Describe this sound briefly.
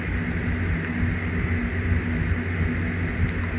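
Steady mechanical hum and whir of a running motor, like a fan or air conditioner.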